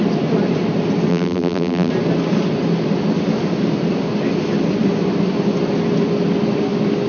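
Airbus A320 cabin noise from a window seat: the steady hum of the jet engines at low power as the airliner taxis slowly, with a faint steady tone that grows clearer near the end.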